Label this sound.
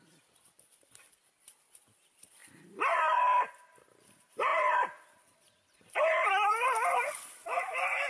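dog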